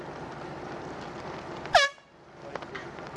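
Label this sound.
air horn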